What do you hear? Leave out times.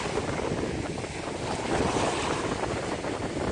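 Wind gusting over the microphone, with small waves washing in the shallow lagoon.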